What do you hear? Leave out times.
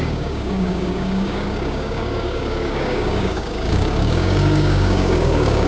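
Kubota farm tractor's diesel engine running steadily.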